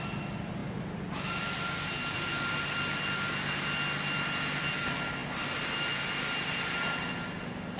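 Steady machine noise: a high whine over a hiss and a low hum. The whine and hiss drop out briefly twice.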